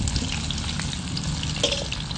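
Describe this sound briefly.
Arbi-leaf pakoras in besan batter deep-frying in hot refined oil in a metal kadai.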